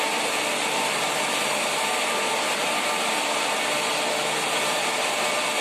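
Steady, loud whir of machinery running, an even rushing noise with a faint hum under it that does not change.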